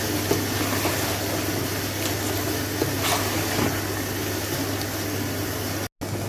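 Chicken in yogurt masala frying and bubbling in an aluminium pot as it is stirred with a wooden spoon, with a few faint scrapes of the spoon against the pot. A steady low hum sits underneath, and the sound drops out for an instant near the end.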